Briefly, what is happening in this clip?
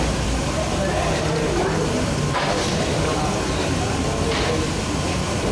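A liquid sample is drawn from a process sample point into a plastic beaker: a steady hiss of running liquid, with about half a dozen sharp knocks of plastic containers and fittings being handled.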